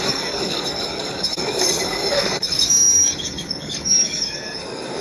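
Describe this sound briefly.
Train brakes squealing, steel wheels grinding on the rails with high, drawn-out squeals as the train tries to slow down.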